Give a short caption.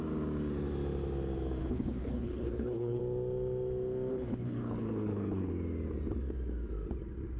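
Kawasaki Z1000's inline-four engine heard from the rider's seat, running under throttle at a fairly steady pitch that steps down and eases several times.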